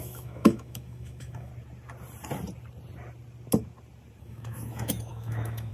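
Pizza-cutter wheel cutting rolled pie dough into strips on a wooden board: quiet, with four sharp clicks spread through it over a faint steady low hum.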